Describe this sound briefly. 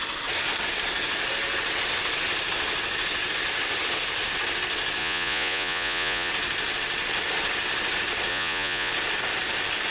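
A concrete mixer running, giving a steady churning hiss.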